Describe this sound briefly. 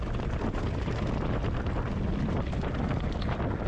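Steady, loud wind buffeting on a bike-mounted or helmet camera microphone during a fast mountain-bike descent, with the rumble of tyres on rough ground and a few knocks from the bike.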